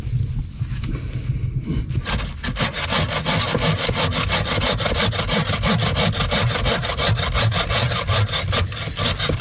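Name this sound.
bow saw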